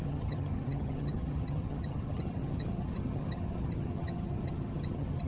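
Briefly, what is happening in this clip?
A truck's engine and road noise heard inside the cab: a steady low rumble.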